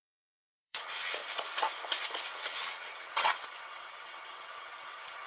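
Dead silence for about a second, then taro being handled at a stainless-steel kitchen sink: a hissy run of scrapes and clicks for a couple of seconds, then quieter scraping and tapping as a taro is held over a plastic bag for peeling.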